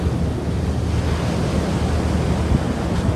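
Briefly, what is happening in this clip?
Ocean surf washing in.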